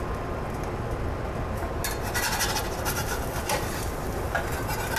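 A spatula scraping and tapping against a cast-iron skillet as a frying egg is turned over easy: a few quick scrapes and clicks starting about two seconds in, over a low steady hum.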